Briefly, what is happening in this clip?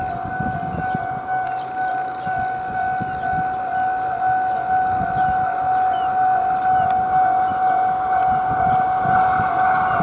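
Railway level-crossing alarm ringing as a steady repeated tone. Under it.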